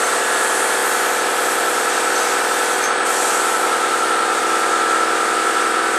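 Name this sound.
machine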